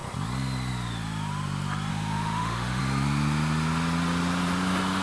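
Yamaha FZ-09's three-cylinder engine pulling away at low revs, its pitch rising slowly for about three seconds and then holding steady.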